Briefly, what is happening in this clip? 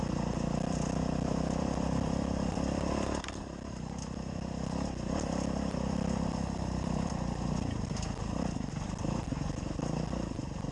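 Dirt bike engine running hard over a rough, rocky trail, its pitch rising and falling with the throttle, with frequent knocks and rattles from the bike bouncing over rocks.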